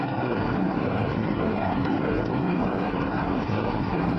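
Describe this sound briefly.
Double-stack container train of intermodal well cars passing close by: a loud, steady rumble and rattle of steel wheels on the rails, with a faint steady high whine above it.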